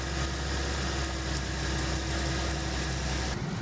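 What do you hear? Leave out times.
Ram 1500's 3.6-litre Pentastar V6 idling with its accessory belt drive turning: a steady low hum with faint steady tones above it. The crankshaft damper (harmonic balancer) is worn and vibrating excessively, a fault that causes belt noise.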